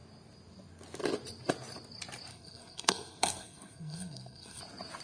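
Taped cardboard parcel being pulled and torn open by hand: scattered sharp crackles and taps of packing tape and cardboard, loudest about three seconds in. A steady high-pitched whine sits in the background through the last couple of seconds.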